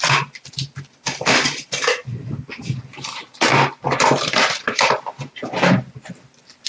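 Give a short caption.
Hockey card packs of 16-17 Upper Deck Ice being torn open: crinkling wrappers and rustling cards in quick, irregular bursts, louder in clusters later on.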